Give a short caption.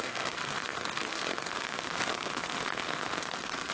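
Rain falling steadily: a dense, even crackle of drops that goes on without a break.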